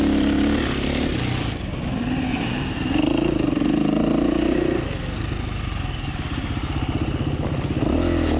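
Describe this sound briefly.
KTM 350 four-stroke single-cylinder motorcycle engine, ridden hard on an enduro course.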